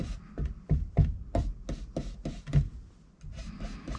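A small ink blending tool swiped in light, quick strokes across cardstock, about three rubs a second, with a brief pause about three seconds in.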